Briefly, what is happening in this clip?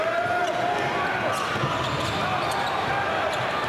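Live basketball game sound in an indoor arena: a basketball bouncing on a hardwood court under a steady wash of crowd voices.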